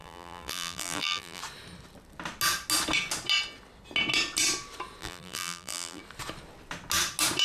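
Metal tools and rim hardware clinking during three-piece wheel rim assembly: a string of sharp, irregular metallic clicks and taps in small clusters, some ringing briefly.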